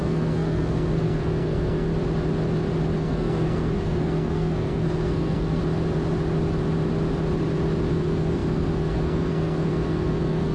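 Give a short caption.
Mercury outboard motor pushing the boat along at a steady cruising speed: an even engine hum that holds one pitch throughout, with no revving.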